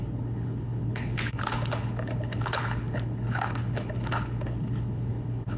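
Short crunchy grinding clicks in several quick bursts as black pepper is added over oil and egg in a plastic blender beaker.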